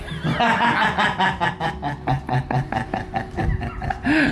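Two men laughing together, a long run of quick chuckles repeating about five times a second.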